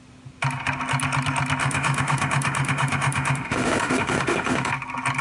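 A Sega SP-400 four-colour pen plotter, built on the ALPS plotter mechanism, starts its self-test printout about half a second in. Its stepper motors drive the pens and paper with a steady buzz and dense rapid clicking, with a few sharper clicks partway through.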